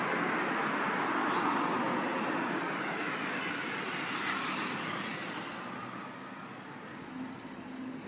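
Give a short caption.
Twin-turboprop ATR 72 airliner taking off and climbing past.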